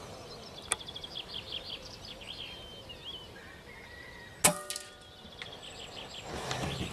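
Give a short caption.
Small birds singing.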